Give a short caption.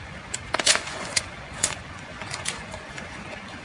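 Small campfire of dry twigs and pine needles crackling as it catches, with scattered sharp pops.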